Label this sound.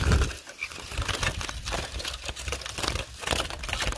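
rustling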